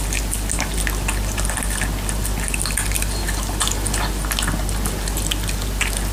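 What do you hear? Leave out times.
A small dog eating from a bowl: faint, irregular chewing and smacking clicks, a few of them sharper than the rest.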